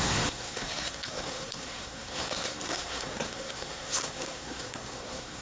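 An insect buzzing steadily close to the microphone, with scattered light clicks and taps from a rusty metal lock being handled. Wind hiss on the microphone stops abruptly under half a second in.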